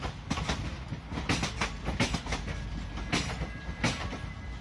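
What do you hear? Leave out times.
Passenger train coaches rolling slowly past, their wheels clicking steadily over the rail joints over a low rumble.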